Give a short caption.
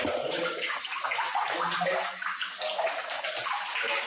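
Water pouring from a hole in the rock ceiling into a full tank, a steady splashing into the water surface.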